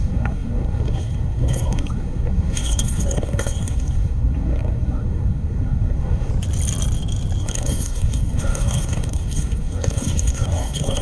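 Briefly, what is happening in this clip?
Light metallic clinking comes and goes in short spells while a small blue catfish is handled and unhooked, over a steady low rumble of wind and water at the kayak.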